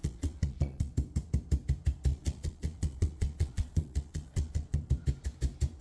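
Stone mortar and pestle pounding coriander seeds, a fast even run of dull knocks, about six a second, crushing the seeds only coarsely.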